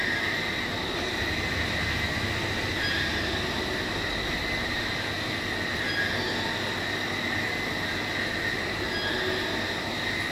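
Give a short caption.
Plano milling machine's face-milling cutter cutting a metal plate: a steady high-pitched whine over the machine's running noise.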